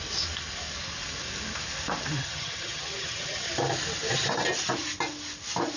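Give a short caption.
Noodles and vegetables sizzling in a hot iron wok with a steady hiss, with a few scattered clinks.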